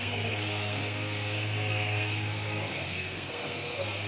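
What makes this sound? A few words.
machine hum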